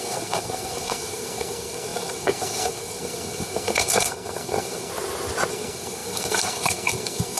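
Small clicks and scratches from a kitten chewing and pawing a fuzzy fabric toy right at the microphone, with a louder cluster of clicks about three and a half seconds in and a sharp click about six and a half seconds in.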